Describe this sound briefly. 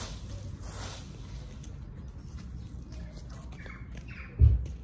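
A plastic fan rake sweeping dry fallen leaves over grass.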